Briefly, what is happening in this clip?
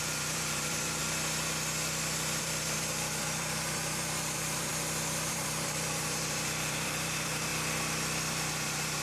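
Honda GX gasoline engine of an SMG Champion portable bandsaw mill running steadily at high speed, driving the band blade through a log. The engine note holds one even pitch throughout, with a constant hiss of sawing above it.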